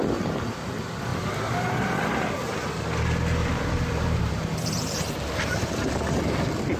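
Subaru Legacy's flat-four engine running as the car drives slowly past at close range, its low hum growing louder about two and a half seconds in as it draws level.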